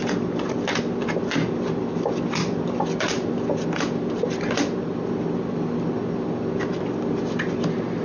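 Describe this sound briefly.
Tarot cards being shuffled and handled by hand.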